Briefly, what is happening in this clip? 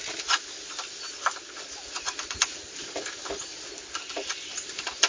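Scattered light clicks and knocks of hands handling parts, clamps and wiring on a motorcycle.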